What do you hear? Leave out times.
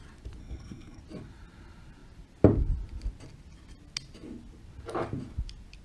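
Handling noise from a clear plastic battery pod and its cap being turned and fitted by hand: scattered rubs, knocks and clicks of plastic.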